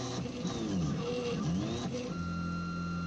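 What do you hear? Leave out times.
3D printer's stepper motors whining as the print head moves.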